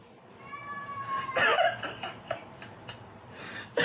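A cat meowing: one drawn-out call that falls slightly in pitch, ending in a louder, rougher burst of cry about one and a half seconds in. A few faint clicks follow.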